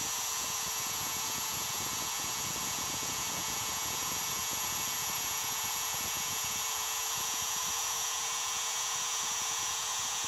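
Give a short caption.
A DeWalt router spindle spins a two-flute upcut end mill on a Mostly Printed CNC as it takes a light finishing pass in steel. It makes a steady high whine over a constant cutting hiss.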